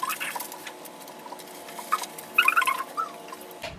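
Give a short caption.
Short, high squeaks and a few light clicks from plastic-gloved hands rubbing on plastic bottles and packets while a hair-dye kit is handled.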